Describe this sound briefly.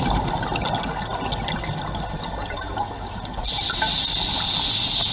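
Scuba diver breathing underwater through an open-circuit regulator.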